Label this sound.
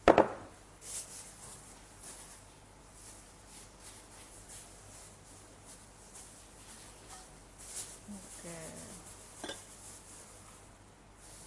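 dishes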